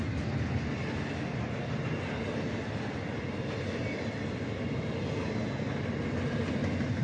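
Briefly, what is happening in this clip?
Double-stack intermodal freight train's container well cars rolling past: a steady rumble and rattle of steel wheels on the rails.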